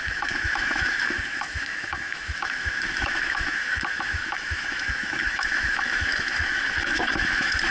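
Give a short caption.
Mountain bike rolling down a dirt trail: a steady hiss from the tyres and the ride, broken by frequent sharp clicks and knocks as the bike rattles over roots and rocks.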